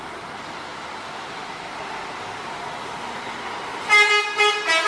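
A tour coach's multi-tone "telolet" horn plays a quick run of short toots at changing pitches, starting about four seconds in, after a steady background hiss.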